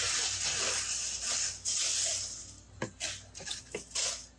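A spoonful of broth slurped from a spoon, followed by a few light clicks and knocks as the spoon and bowl are handled and set down.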